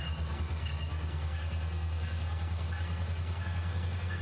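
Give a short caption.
CSX diesel locomotive air horn blowing the grade-crossing signal: two long blasts, one short one.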